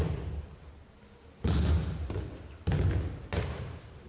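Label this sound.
body falls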